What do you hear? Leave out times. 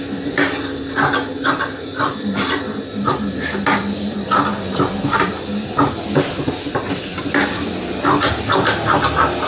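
Tailor's scissors snipping through blouse lining fabric, a string of irregular short cuts and clicks.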